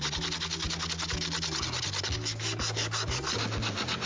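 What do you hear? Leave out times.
Hand sanding with 150-grit sandpaper on a plastic car bumper cover: rapid, short back-and-forth strokes scuffing the area around a hole to prepare it for filling.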